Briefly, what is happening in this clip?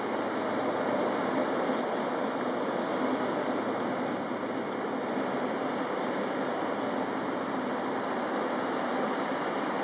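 Steady rushing and churning of water from a pilot boat's bow wave and wake as it runs fast alongside a ship's hull.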